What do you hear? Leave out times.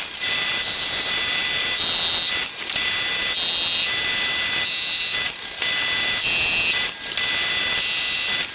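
Small BTM lathe running while turning a brass workpiece: a steady machine hum with clanking from the lathe motor's bearings.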